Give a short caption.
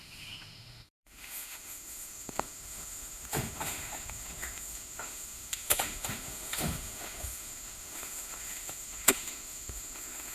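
Oil palm fresh fruit bunches being speared with hooked poles and thrown onto a truck bed.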